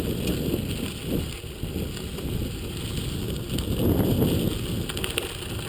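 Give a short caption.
Mountain bike rolling over a dirt and rocky trail: tyres crunching and the bike rattling, with wind buffeting the action camera's microphone.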